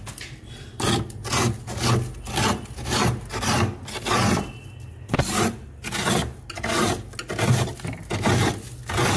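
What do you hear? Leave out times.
Thick frost being scraped off the inside of a freezer with a hand tool.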